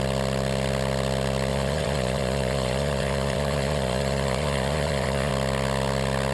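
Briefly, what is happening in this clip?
Walter Minor 4-III inverted four-cylinder aircraft engine running steadily at a constant speed, turning its aluminum ground-adjustable propeller.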